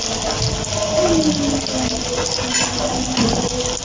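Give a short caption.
Nut-filled qatayef frying in hot oil in a pan: a steady sizzle with scattered small crackles and pops.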